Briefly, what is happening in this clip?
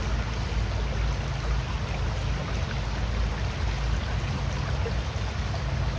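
Shallow creek running over stones and gravel, a steady trickling wash of water with a low rumble underneath.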